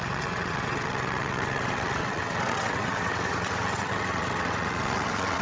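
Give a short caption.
A Vezdekos TS 1000 walk-behind brush mower's small engine runs steadily under load while its cutter shreds brush and saplings.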